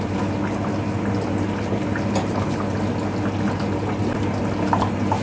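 Thick coconut-milk chicken curry simmering in a stainless steel saucepan on a gas hob: faint bubbling with scattered small pops over a low steady hum.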